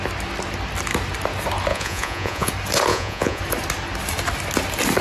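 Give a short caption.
Clear plastic shrink-wrap being torn and peeled off a small cardboard box: scattered crinkles and small clicks of handling.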